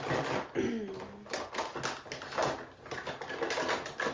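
Makeup containers and cases being rummaged through, clattering and knocking against each other in a quick, irregular run of clicks and rattles.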